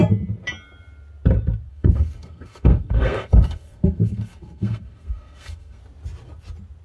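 A metal andiron handled on a wooden workbench: a short metallic clink near the start, then a string of knocks and thunks as it is turned and moved, with a cloth rubbing over it in between.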